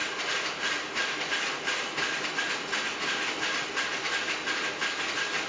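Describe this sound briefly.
Steady mechanical clatter of factory machinery running, a fast even rattle of ticks over a hiss, with a thin steady high whine.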